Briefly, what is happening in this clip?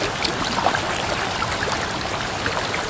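Shallow river water flowing over a pebbly bank: a steady babble of running water, with many small splashes and trickles.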